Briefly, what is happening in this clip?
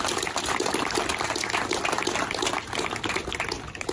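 A crowd applauding.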